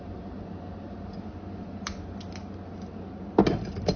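A few light metal clicks, then two sharp clacks about half a second apart near the end, as locking pliers are unclamped from a screwdriver-handle key and handled on a wooden bench. A steady low hum runs underneath.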